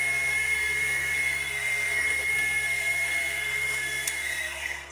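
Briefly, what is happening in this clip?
Industrial sewing machine's electric motor running with a steady high whine.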